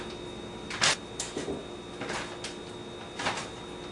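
Raw chicken drumsticks dropped one at a time into a plastic Ziploc bag of dry spices: several short crinkling thuds of meat and plastic, the first and loudest right at the start.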